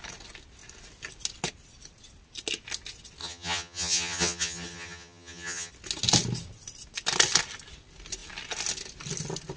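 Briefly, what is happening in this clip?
Hands crushing and crumbling soft blocks of gym chalk, with irregular crunches and crackles and short hisses as powder sifts through the fingers.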